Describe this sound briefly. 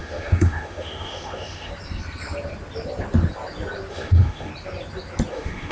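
Typing on a computer keyboard: irregular runs of keystrokes with short pauses between them.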